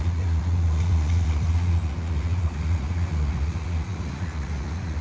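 Wind buffeting the phone's microphone, a rough low rumble that wavers throughout and eases a little in the second half.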